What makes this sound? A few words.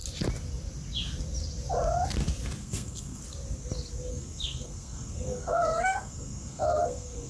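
cat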